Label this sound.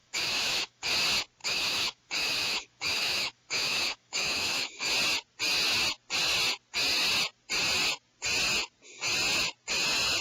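barn owl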